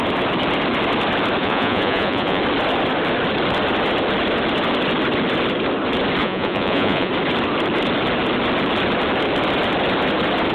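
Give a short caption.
Dense fireworks barrage, the bursts merging into one continuous loud, distorted noise that overloads the microphone.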